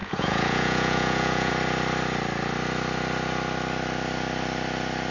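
Cordless drill spinning a Yamaha KT100 100cc two-stroke kart engine over by its crankshaft nut: a steady motor whine that starts a moment in, dips briefly in pitch partway through and holds. The engine turns but never fires, for want of spark.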